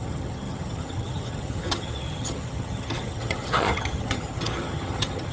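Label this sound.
anvil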